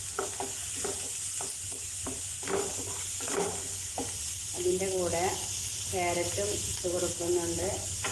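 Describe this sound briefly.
Chopped onions and green chilli sizzling in oil in a non-stick frying pan, stirred and scraped with a wooden spatula. The spatula makes short ticks and scrapes against the pan in irregular clusters over a steady frying hiss.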